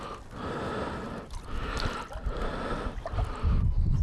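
Lake water sloshing and trickling as a sieve scoop is worked through the water to recover a metal-detector target, with a light knock about two seconds in and a low rumble near the end.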